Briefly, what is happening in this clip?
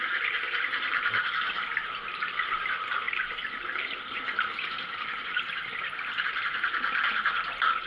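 Teeth being brushed with a toothbrush over a steady hiss of running water.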